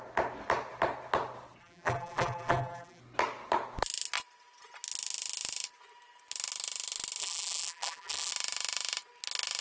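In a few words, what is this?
hammer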